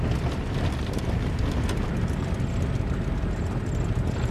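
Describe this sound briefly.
Vehicle on the move: a steady low rumble with frequent rattling knocks and wind buffeting the microphone.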